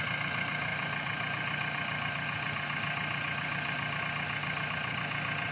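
Diesel engine of a JCB backhoe loader running steadily, with no change in revs.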